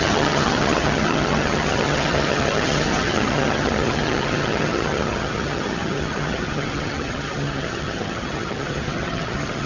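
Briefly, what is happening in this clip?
Creek water rushing over rocks and a low concrete ledge in a steady, even rush.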